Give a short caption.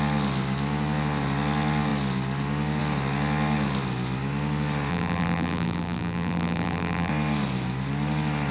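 Gas string trimmer running at high speed.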